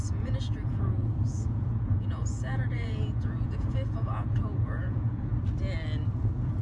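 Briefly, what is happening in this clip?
Steady low road and engine rumble inside a moving car's cabin, with faint talking now and then.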